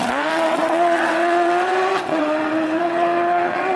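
BMW E30 rally car's engine accelerating hard out of a hairpin: a rising note, an upshift about two seconds in, then rising again to another upshift near the end.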